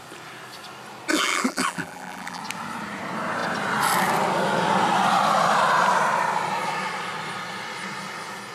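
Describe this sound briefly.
Knocks from the interior of a pickup cab being handled.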